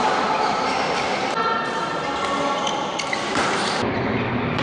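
Badminton rackets hitting a shuttlecock on an indoor court: a few sharp hits, the loudest about three and a half seconds in and another near the end, with fainter taps earlier.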